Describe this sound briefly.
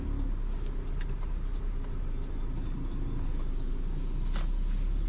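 Maruti Suzuki Swift Dzire on the move, a steady low rumble of engine and road noise with a few faint ticks.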